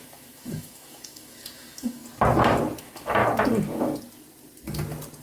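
Kitchenware being handled: a sharp knock about two and a half seconds in, followed by a second or so of clatter, and a softer thump near the end.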